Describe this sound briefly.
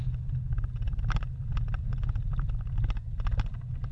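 Vehicle driving on a rough dirt road, heard from inside the cab: a steady low rumble from the engine and tyres, with frequent knocks and rattles as it goes over bumps.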